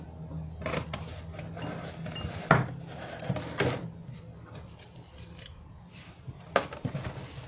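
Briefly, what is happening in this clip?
Unpacking a new angle grinder: plastic packaging rustles and parts clink and knock as they are handled and set on a wooden tabletop.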